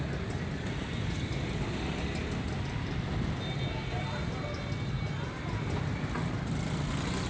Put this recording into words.
Recorded by the roadside at rush hour. The traffic in Karachi is very dense, formed of cars, vans, motorbikes, rickshaws and carts pulled by animals. Recorded using a Zoom H4N